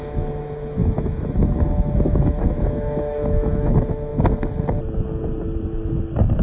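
Rumble of a moving train heard from a window or door open to the air, with wind buffeting the microphone. Scattered clicks and knocks from the wheels on the track come through, a couple of them louder, about four and six seconds in, along with a few steady hum tones.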